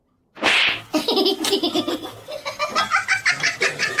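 A sharp loud burst about half a second in, then a person laughing in quick repeated pulses that climb higher in pitch.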